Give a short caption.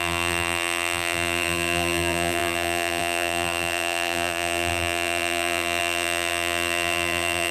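Electric hand mixer running at a steady speed, a constant motor whine with its beaters churning through pancake batter in a plastic bowl.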